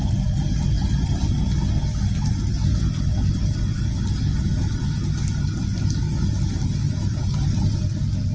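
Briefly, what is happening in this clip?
Diesel engines of a high-speed catamaran ferry idling at its berth: a steady low hum.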